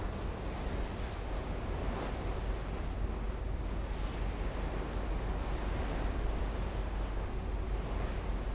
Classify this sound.
Sound effects > Other